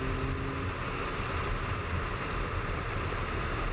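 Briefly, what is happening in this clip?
Triumph Speed Triple's three-cylinder engine accelerating.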